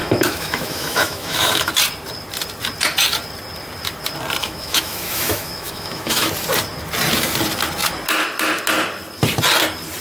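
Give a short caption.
Knocks and clatter of a rusty saw blade and metal hand tools (pliers, screwdriver) on a wooden workbench.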